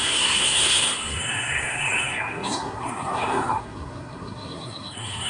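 Air hissing through the fully opened top and bottom airflow holes of an iJoy RDTA 5 vape atomizer as it is drawn on, fired at high wattage: a draw of about a second at the start and another near the end. Birds chirp briefly in between.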